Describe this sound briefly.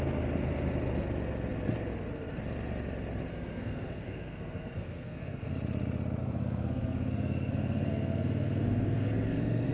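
KTM 890 Adventure R's parallel-twin engine under way, its pitch rising and falling with throttle and gear changes.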